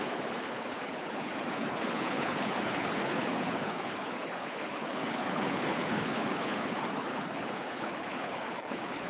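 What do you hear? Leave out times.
Ocean surf.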